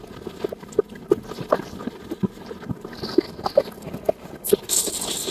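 Shallow river water gurgling and lapping close to the microphone: scattered small irregular plops and clicks, with a brief splashing hiss near the end.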